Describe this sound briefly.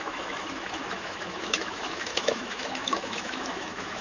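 Shallow creek water trickling steadily, with scattered sharp clicks and knocks from large freshwater clam shells being handled on the rock.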